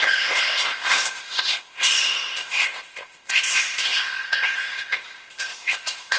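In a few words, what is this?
cold saw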